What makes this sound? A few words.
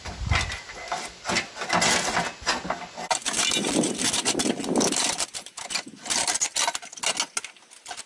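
metal parts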